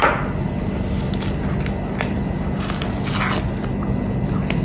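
A silicone spatula stirring grated cheddar into thick white sauce in a ceramic-coated pan: soft wet squishing with a few short, light scrapes against the pan as the cheese is worked in to melt.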